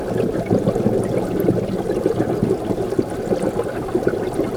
Lithuania, Utena, undersnow stream
a stream covered by snow
4 March 2013